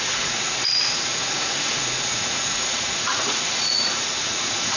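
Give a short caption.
Mazak SQT-15MSY CNC lathe running through a machining cycle: a steady mechanical whir and hiss.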